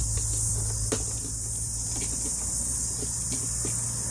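Steady high-pitched chirring of insects, with scattered faint clicks and scrapes from a knife cutting into a black polypropylene rubbish-bin lid.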